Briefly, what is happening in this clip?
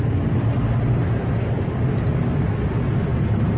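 Steady street traffic noise, an even rumble with no distinct events.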